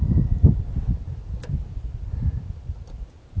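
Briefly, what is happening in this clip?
Hand grease gun being worked on the grease fittings of a truck's rail-wheel gear: a faint low rumble with uneven surges and a few light metal clicks.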